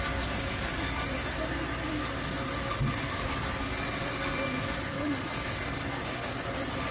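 Vintage 1938-model sawmill running, its blade sawing a squared timber beam lengthwise as the carriage feeds it through, with a steady loud mechanical noise. A single thump sounds a little before halfway.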